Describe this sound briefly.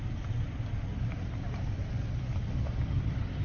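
Motorcycle engines running steadily as a line of motorcycles and pickup trucks rides slowly past on a dirt road.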